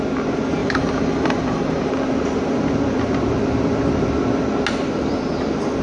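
Steady fan hum, with a few sharp plastic clicks, the loudest about four and a half seconds in, as a substrate bottle is handled and fitted into the analyzer's loading slot.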